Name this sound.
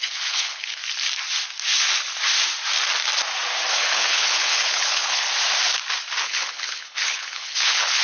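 shovel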